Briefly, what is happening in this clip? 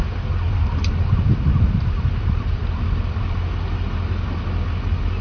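Small boat's engine running with a steady low hum over wind and water noise.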